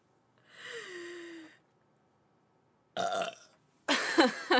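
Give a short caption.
A woman belching repeatedly.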